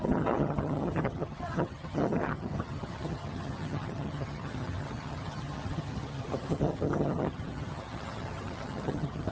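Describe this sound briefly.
Typhoon-force wind and rain: gusts buffeting the microphone in a rushing noise.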